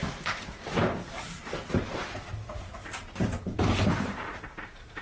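Cardboard boxes scraping and knocking as a large gift box is pulled out of a cardboard shipping box, with a few sharp knocks and one heavy thump about four seconds in as the box is set down on a table.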